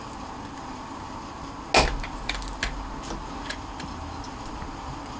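Trading cards and a clear plastic card holder being handled: one sharp click about one and a half seconds in, followed by several faint ticks and a light tap near the end, over low room tone.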